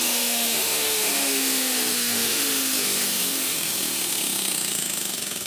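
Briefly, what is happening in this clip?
Scroll compressor running with its shell cut open, starting up abruptly with a rattly mechanical clatter over a hum.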